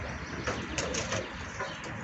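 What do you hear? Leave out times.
Domestic pigeons cooing, several low coos overlapping, with two clusters of quick sharp clicks.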